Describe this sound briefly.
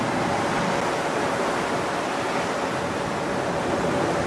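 Steady rush of wind and sea waves.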